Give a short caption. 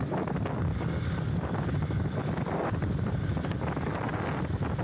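Hero Xpulse 200 4V's single-cylinder engine running steadily under way on a rough dirt track, with wind buffeting the microphone and stones knocking under the tyres.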